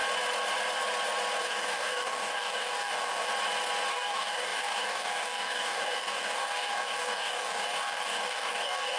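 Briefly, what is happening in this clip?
Sieg SC3 mini lathe running at about 1200 RPM with a steady motor whine.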